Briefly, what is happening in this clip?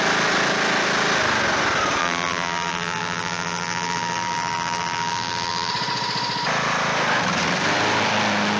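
Craftsman YS4500 lawn tractor's engine running steadily under load while it mows grass with its 42-inch deck.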